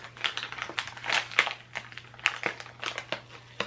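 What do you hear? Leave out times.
Jewelry packaging being handled.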